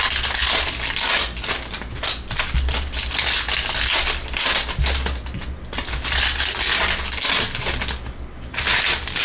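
Foil trading-card pack wrapper crinkling and tearing, with irregular sharp crackles, as the cards inside are pulled out and handled.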